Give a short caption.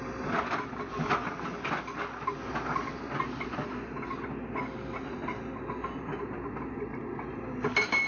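Hydraulic rock breaker on a JCB 220 excavator hammering rock in continuous rapid blows over the excavator's running diesel engine. Several louder metallic clanks ring out now and then.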